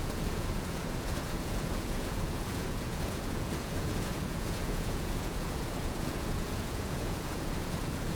Reading, UK - mill race ...
mill race ... the old mill ... dpa 4060s clipped to bag to zoom h5 ... on the walkway above the sluices ...